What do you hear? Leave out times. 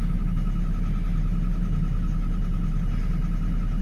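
Mercedes-Benz E320 CDI diesel engine being turned over by its starter in −26 °C cold: a steady, heavy cranking rumble that goes on for nearly half a minute without the engine catching, a failed cold start.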